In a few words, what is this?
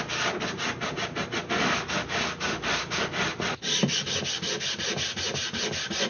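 sanding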